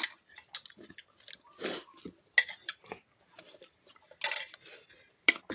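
Metal spoon clinking and scraping against a ceramic plate in a series of short, irregular clicks, mixed with eating sounds: chewing and sipping of hot soup.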